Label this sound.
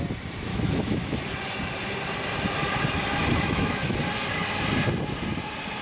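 train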